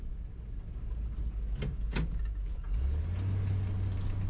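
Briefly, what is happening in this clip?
Chevy K5 Blazer engine running steadily while driving, with a few sharp knocks from the truck that are taken for something loose.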